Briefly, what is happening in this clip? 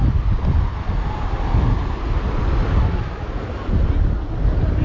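Wind buffeting the microphone in a loud, uneven low rumble, over the wash of waves breaking on a sandy beach.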